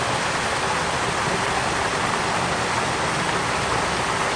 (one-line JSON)
{"title": "吳江村, Fuli Township - Streams", "date": "2014-09-07 17:56:00", "description": "Streams after heavy rain, Traffic Sound, Birdsong\nZoom H2n MS +XY", "latitude": "23.28", "longitude": "121.32", "altitude": "154", "timezone": "Asia/Taipei"}